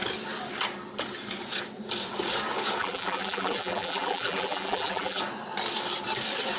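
Wire whisk beating liquid pecan pie filling in a ceramic bowl: rapid, steady clicking and scraping of the tines against the bowl, with a few brief pauses.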